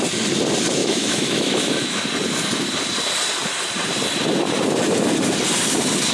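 Chichibu Railway's C58 steam locomotive hauling the SL Paleo Express away from the station, its exhaust and the rumble of the passing coaches pulsing unevenly, easing off mid-way and swelling again about four and a half seconds in.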